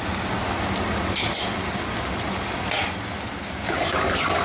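Hot sauce and butter sizzling steadily in a stainless steel sauté pan, the butter just added to the hot sauce. There are sharp metal clinks about a second in and again about two and a half seconds in, then busier clattering near the end.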